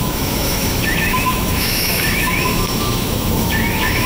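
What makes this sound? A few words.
chirps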